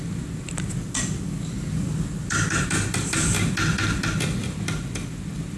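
Metal spoon clinking and tapping against a plastic cup while stirring a drink, in a string of light, irregular clicks that come thickest about halfway through.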